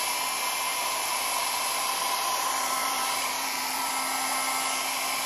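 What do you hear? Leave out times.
Small handheld hair dryer running steadily, blowing hot air, with a constant motor hum and whine.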